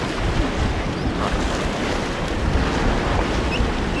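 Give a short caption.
Rushing whitewater of a river rapid around a paddled raft, with wind buffeting the microphone.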